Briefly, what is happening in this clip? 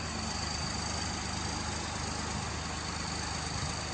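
New Holland T480B tractor's diesel engine running steadily at low revs as the tractor moves slowly.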